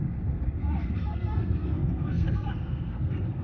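Footballers calling and shouting to one another across the pitch, short distant voices heard over a steady low rumble.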